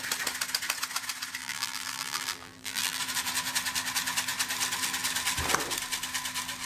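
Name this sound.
fertilizer shaker box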